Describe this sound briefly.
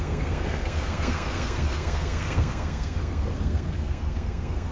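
Icebreaker hull ploughing through drift ice: a steady low rumble from the ship, with the hiss and grinding of broken ice floes and churned water sliding along the side of the hull.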